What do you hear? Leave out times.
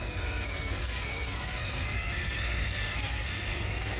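Radio-controlled Huina metal excavator's electric motors whining as it works its boom, arm and bucket.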